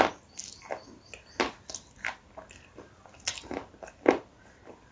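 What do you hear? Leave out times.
Close-miked biting and chewing of a thick, hard white clay (slate) bar.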